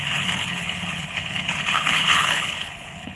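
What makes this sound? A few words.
pouring oats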